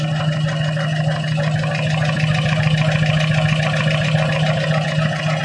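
A 4-line V-fold hand towel paper folding machine running: a steady low hum with a fast, even mechanical clatter from its folding rolls. The hum drops out near the end.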